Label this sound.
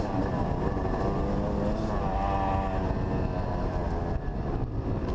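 dirt bike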